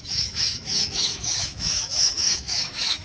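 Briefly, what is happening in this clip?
Hand sawing.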